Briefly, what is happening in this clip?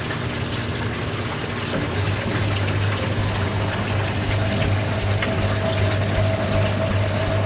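Whirlpool front-loading washing machine filling with water for its first rinse: water starts rushing into the drum suddenly, over a steady low hum.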